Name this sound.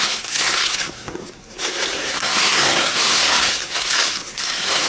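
dry leaves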